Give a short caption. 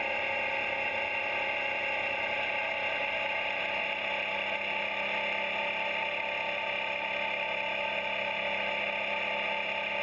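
Suzuki DL650 V-Strom's V-twin engine running at a steady cruise, picked up by a camera mounted on its engine guard. The pitch holds nearly constant throughout, with no gear changes or revving.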